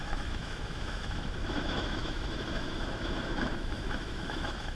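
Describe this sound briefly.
Snowboard sliding and scraping over groomed snow, with wind rushing over the microphone.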